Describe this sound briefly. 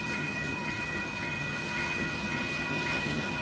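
Union Pacific mixed freight train rolling past, its freight cars' wheels clicking and rumbling over the rails. A steady high-pitched ringing tone runs under the rumble.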